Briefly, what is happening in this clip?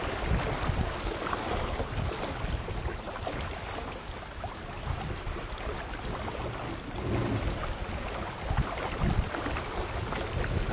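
Wind buffeting the microphone over water noise on a small boat under way, with irregular swells and no steady tone.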